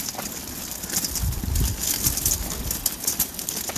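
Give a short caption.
Footsteps walking on a tarmac path: a steady run of short, irregular scuffing clicks, with occasional low rumbles.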